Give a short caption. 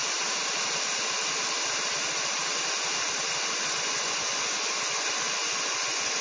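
Steady hiss of hot gas streaming from a FINEPLACER hot gas rework system's nozzle as it works residual solder off the BGA pads, holding the same level throughout.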